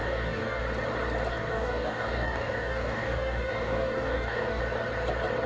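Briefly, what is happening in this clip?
Heavy tow truck engine running steadily at a held speed.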